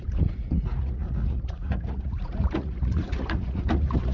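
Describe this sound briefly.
Wind buffeting the microphone in a steady low rumble over water around a small wooden boat, with scattered knocks and splashes as a large singara catfish is hauled from the water into the boat.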